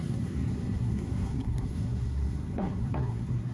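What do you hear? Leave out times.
Steady low rumble of a tabletop charcoal yakiniku grill with its built-in exhaust drawing air, skirt steak cooking on the wire mesh.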